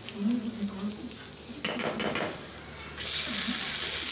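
Hot tempering oil with mustard seeds, cumin and curry leaves being tipped from a kadai onto a steamed semolina cake. A spoon scrapes and taps against the pan a few times about two seconds in, and a hissing sizzle starts suddenly about three seconds in as the hot oil hits the cake.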